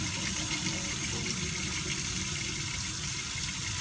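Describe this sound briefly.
Water from a faucet running steadily into a stainless steel sink as hands are washed under it.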